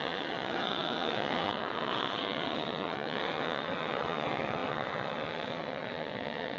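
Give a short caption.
Gas blowtorch flame hissing steadily as it singes the skin of a plucked chicken.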